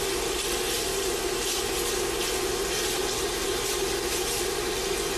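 Chopped smoked bacon sizzling steadily as it fries over medium-high heat in an enameled Dutch oven, rendering its fat as it browns. A steady hum runs underneath.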